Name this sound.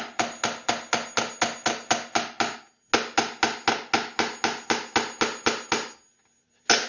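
hammer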